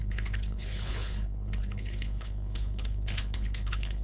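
Computer keyboard typing: an irregular run of key clicks, with a short hiss about a second in, over a steady low electrical hum.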